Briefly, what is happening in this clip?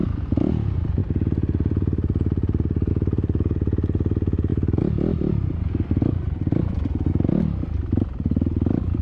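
Dirt bike engine running steadily under way on rough trail.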